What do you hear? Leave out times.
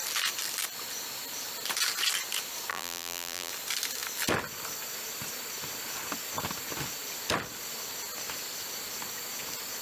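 Forest ambience.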